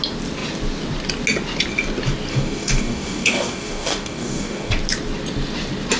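Chewing and mouth sounds of someone eating, heard as scattered short clicks at irregular intervals.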